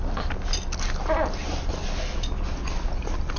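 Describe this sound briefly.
Two people eating spaghetti close to the microphone: strands being slurped in, wet chewing and scattered mouth clicks and smacks, with a couple of brief hums.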